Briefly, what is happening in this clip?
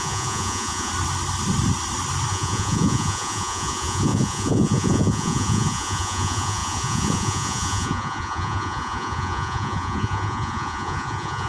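Heavy diesel engines idling steadily.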